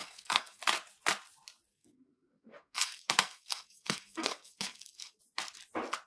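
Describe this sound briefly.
Hand-twisted salt and pepper grinders cranking, two runs of quick crunchy clicks.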